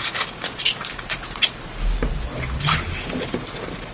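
Sheet of origami paper being creased and pressed flat by fingers: faint, irregular crinkles and sharp little clicks of the paper.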